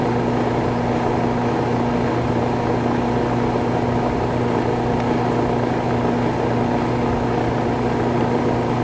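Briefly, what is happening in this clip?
Steady mechanical hum with a low drone and several higher steady tones, unchanging throughout.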